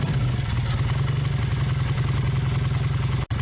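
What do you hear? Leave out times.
Motor tricycle's motorcycle engine running steadily with a low rumble.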